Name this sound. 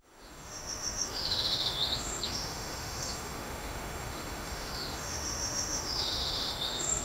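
birds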